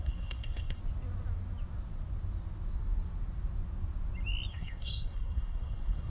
Eurasian Blackcap singing into a thicket, Dunnock and Yellowhammer singing into the fields.
Courcelles, Belgium, 3 June 2018